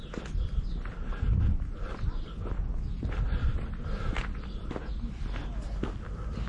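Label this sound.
footsteps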